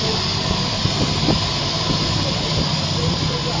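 A steady, even hiss of outdoor background noise.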